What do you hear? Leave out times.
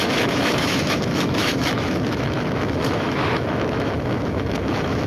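Wind rushing over the microphone and road noise from a motorcycle moving at speed, a dense steady rush that swells and eases in its upper part.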